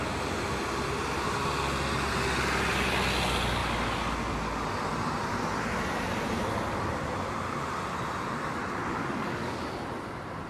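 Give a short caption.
Zillertal Railway narrow-gauge steam train working away, the locomotive's exhaust fading as it draws off, with road traffic passing close by.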